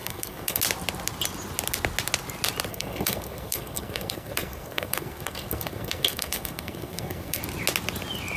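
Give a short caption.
Hot coals being set by gloved hand onto the cast-iron lid of a hanging Dutch oven: irregular clinks, knocks and scrapes.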